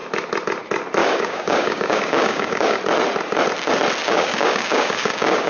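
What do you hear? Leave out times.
Nico 'Free the Beast' 144-shot firework compound cake with 25 mm tubes firing: a rapid, dense stream of launch thumps and bursts popping and crackling overhead, broken by a few short lulls between sequences.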